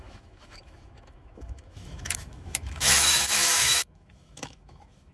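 Milwaukee cordless ratchet whirring steadily for about a second, about two and a half seconds in, as it undoes a brake caliper bolt. Before it come a few faint clinks and rustles of tool handling.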